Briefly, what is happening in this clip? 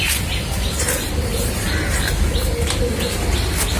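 Garden birds chirping, with crows cawing in short runs of repeated calls several times, over a steady low hum.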